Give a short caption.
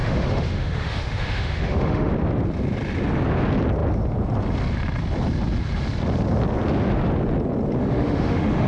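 Wind buffeting a helmet-mounted action camera's microphone during a fast ski run, mixed with the scrape of skis carving on groomed snow.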